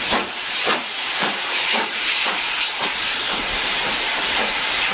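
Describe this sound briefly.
GWR King Class four-cylinder 4-6-0 steam locomotive No. 6023 King Edward II pulling away, heard from the footplate.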